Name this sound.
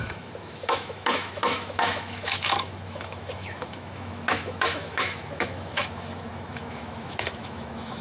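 hammer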